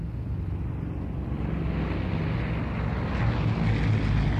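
An engine droning with a steady low hum, joined about one and a half seconds in by a rushing noise that keeps growing louder.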